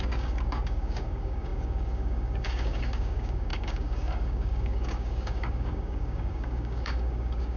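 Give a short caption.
Small clicks and rattles of a SATA power cable and its connector being handled and pushed into a drive inside a steel computer chassis.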